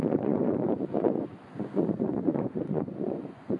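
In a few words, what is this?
wind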